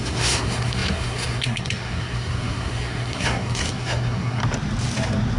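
Rustling and scraping of corrugated plastic split-loom sleeve and a plastic bag being handled while a bundle of wires is worked into the sleeve, with a quick run of three sharp clicks about one and a half seconds in, over a low steady hum.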